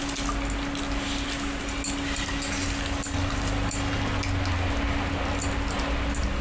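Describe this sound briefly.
A person eating rice and chicken curry by hand: fingers squishing and mixing the wet rice on a steel plate, with chewing and many short wet clicks of lips and mouth. A steady low hum runs underneath.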